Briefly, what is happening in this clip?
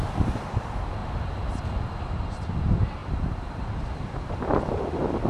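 City street traffic mixed with wind rumbling on the microphone.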